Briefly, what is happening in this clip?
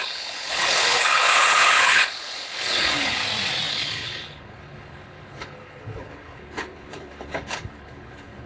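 Angle grinder cutting a ceramic tile, the loud scream of the disc in the tile coming in three long passes with short dips between them.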